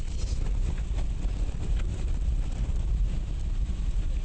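Kei truck driving over a rough dirt track, heard from inside the cab: a steady low engine and road rumble, with a few faint knocks and rattles from the bumps.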